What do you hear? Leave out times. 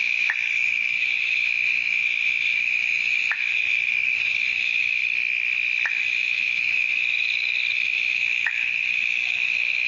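Night insect chorus: a steady, unbroken high trill.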